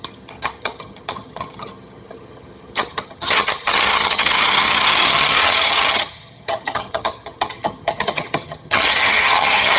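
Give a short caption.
Ratchet wrench tightening a turbo V-band clamp, in three long bursts of rapid clicking after a quiet start, with a short wavering whine just before the first burst.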